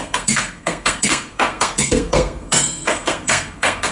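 Hands slapping the thighs in a steady, quick rhythm of about four to five slaps a second: a body-percussion pattern played at performance tempo.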